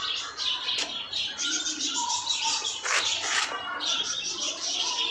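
Many small birds chirping continuously in a dense, high-pitched chatter, with a couple of sharp clicks about one and three seconds in.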